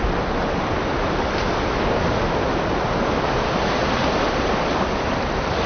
橋仔漁村, Beigan Township - the waves
Sound wave, Small fishing port
Zoom H6 +Rode NT4